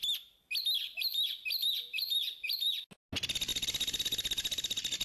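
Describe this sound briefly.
Songbirds singing dense, harsh, rapid-fire phrases.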